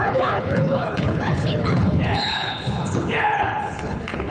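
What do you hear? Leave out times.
A basketball bouncing on a hardwood gym floor during play, many short thuds, with spectators' voices calling out and the sound echoing around the gym.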